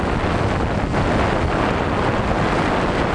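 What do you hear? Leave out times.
DJI Phantom 2 quadcopter in flight, heard from its onboard GoPro: a steady rush of wind and propeller wash.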